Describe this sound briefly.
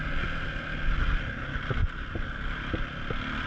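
Yamaha dirt bike's engine running and revving as it is ridden over a rocky trail, with scattered knocks from the bike and rocks.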